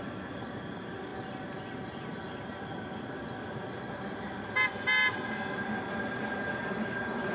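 Hi-rail pickup truck's horn giving two short toots about five seconds in, the second a little longer, over a faint steady background.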